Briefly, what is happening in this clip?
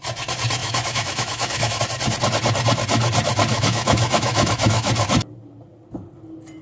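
A glass lid knocks onto a metal cooking pot, the loudest sound.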